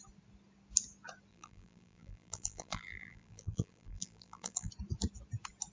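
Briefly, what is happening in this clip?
Computer mouse and keyboard clicks while shapes are copied, pasted and dragged in a spreadsheet. The clicks are faint and scattered.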